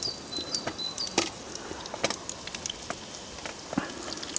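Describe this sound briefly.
A metal utensil clicking and knocking against a camp frying pan as meat patties are turned.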